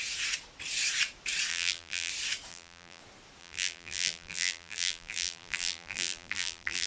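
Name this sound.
paintbrush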